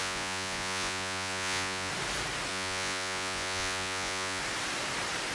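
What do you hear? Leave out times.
Steady rushing of flowing water, like a stream or small waterfall, unchanging throughout.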